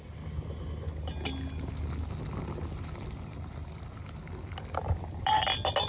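A metal pot lid clinks sharply against a stainless steel cooking pot several times near the end as it is handled, over a low steady rumble.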